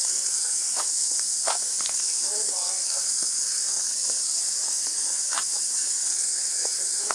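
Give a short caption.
Loud, steady, high-pitched drone of a cicada chorus.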